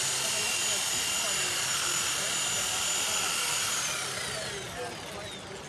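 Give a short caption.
Lake Country UDOS 51e electric dual-action polisher, set to its 21 mm stroke, running at high speed with a foam pad on a panel.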